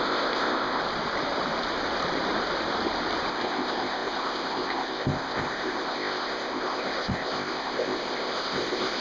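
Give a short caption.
River water rushing over a shallow riffle.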